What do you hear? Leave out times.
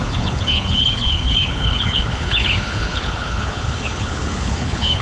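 Small birds chirping in short repeated phrases.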